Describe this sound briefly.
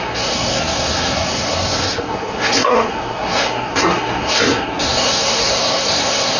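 Aerosol can of Marsh spray ink spraying.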